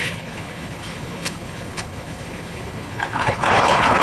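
Engine oil draining from a Yamaha Ténéré 700's sump in a stream into a plastic drain pan, a faint steady trickle right after the drain plug is pulled. About three seconds in, a louder stretch of clicking and rattling as the ratchet and socket are handled.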